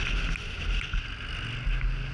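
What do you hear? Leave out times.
Polaris Sportsman 850 ATV's parallel-twin engine running at low speed, revving up a couple of times, with scattered sharp clicks and rattles from gravel and the machine.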